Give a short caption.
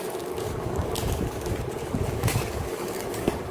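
A steady hum over an even background hiss.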